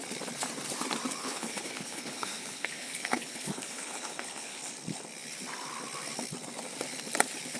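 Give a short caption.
Mountain bike rolling over a dry, leaf-covered dirt trail: tyre noise on dirt and leaves with frequent knocks and rattles from the bike as it goes over bumps and roots.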